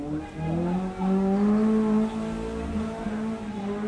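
Off-road 4x4 engine revving high and hard under load, its pitch rising and falling in steps as the throttle changes.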